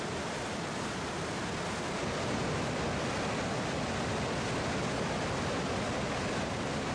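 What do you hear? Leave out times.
The Gastein waterfall in flood, swollen by snowmelt and heavy rain: a loud, steady rush of white water pouring down the rocks.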